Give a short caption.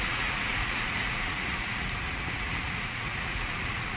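Wind rushing over the microphone of a camera mounted on a moving motorcycle, with the engine running steadily underneath.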